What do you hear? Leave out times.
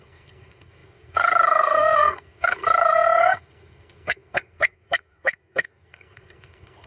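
Loud, close turkey calling.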